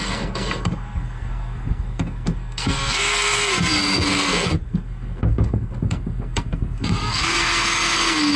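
Cordless drill-driver driving screws into a wooden switch panel: two runs of the motor, each one to two seconds long, its whine stepping down in pitch near the end of each run as the screw tightens. Light clicks and handling knocks come between the runs.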